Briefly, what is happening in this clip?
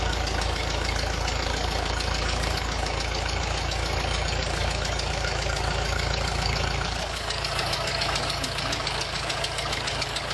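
Ford Model T's four-cylinder side-valve engine running steadily, its firing making a fast, even patter.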